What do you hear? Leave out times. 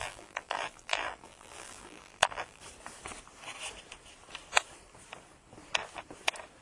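Footsteps scuffing and scraping across a floor, irregular, with scattered sharp clicks.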